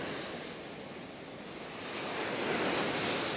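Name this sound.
ocean surf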